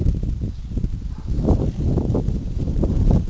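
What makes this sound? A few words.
wind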